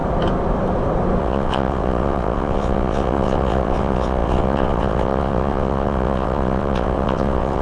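Hand ratchet with an M8 triple-square bit clicking as it loosens the bolts of a car door's regulator panel, with a run of quick, even clicks midway and a few more near the end, over a steady background hiss.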